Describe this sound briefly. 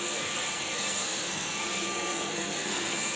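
Tineco cordless stick vacuum running steadily as its floor head is pushed across a tile floor: an even rush of air with a thin high-pitched motor whine.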